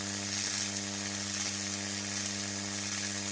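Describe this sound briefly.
Slayer-exciter Tesla coil running, its spark streamer making a steady electric buzz and hiss.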